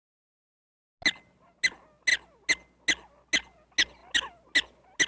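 Black-tailed prairie dog giving a steady series of short, sharp, high-pitched barks, about two or three a second, starting about a second in: the prairie dog's repeated alarm call.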